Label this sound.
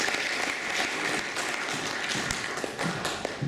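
audience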